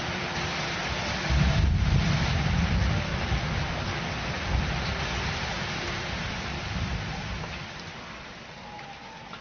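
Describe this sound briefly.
Steady rain falling on leaves, an even hiss with drips.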